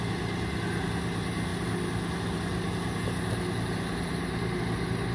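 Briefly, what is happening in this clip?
Ford F-750 bucket truck's engine idling steadily while the hydraulic aerial boom and the chip dump body are worked.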